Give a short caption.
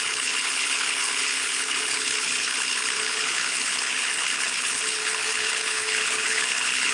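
Cordless DeWalt DCH263B electro-pneumatic SDS-Plus rotary hammer drilling steadily into concrete with a 3/4-inch bit, the hammering and motor whine continuing without a pause.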